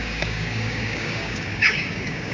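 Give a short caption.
Birds chirping and calling in repeated bursts.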